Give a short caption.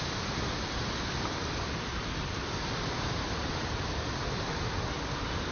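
Steady rush of sea surf breaking and washing against rocks.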